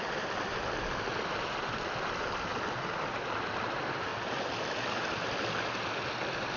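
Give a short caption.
Shallow mountain trout stream rushing steadily over rocks and riffles.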